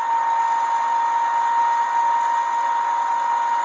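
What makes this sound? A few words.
model locomotive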